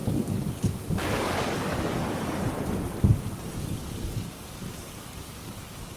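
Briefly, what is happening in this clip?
Thunderstorm: steady heavy rain with rolling thunder.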